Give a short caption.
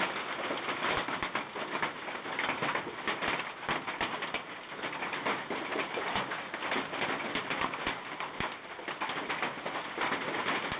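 Large hailstones pelting down, a dense, unbroken clatter of countless small impacts on the ground and trees, very loud.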